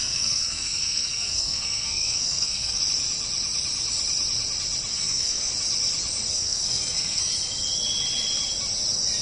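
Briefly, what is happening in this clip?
Steady chorus of chirping insects, with a few fainter, lower calls coming and going over it.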